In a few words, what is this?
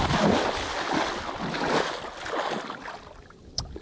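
water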